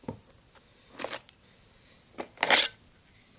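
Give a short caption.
Hardware being pulled one piece at a time out of the cut-outs of a foam-lined case.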